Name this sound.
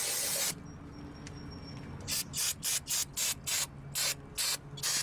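aerosol spray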